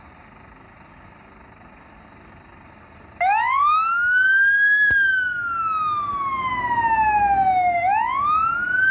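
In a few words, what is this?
siren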